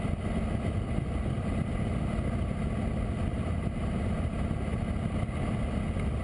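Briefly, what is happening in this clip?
Harley-Davidson V-twin motorcycle running at road speed, with a steady rush of wind on the bike-mounted camera.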